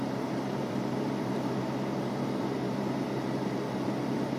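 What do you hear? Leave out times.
Vehicle engine idling.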